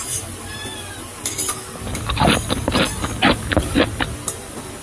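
A person slurping soup from a bowl: a run of about eight loud, quick sips starting about two seconds in. A cat meows faintly about a second in.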